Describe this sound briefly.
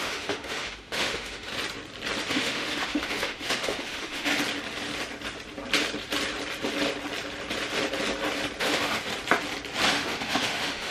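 Tissue paper and gift-wrapping paper rustling and crinkling continuously as a gift box is packed and wrapped by hand, with many small sharp crackles.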